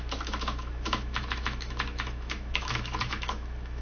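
Computer keyboard typing in quick runs of keystrokes, much of it repeated space-bar presses. The typing stops about three and a half seconds in.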